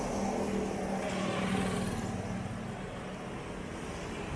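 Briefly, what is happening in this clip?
Road traffic: cars passing with a steady rumble of engines and tyres.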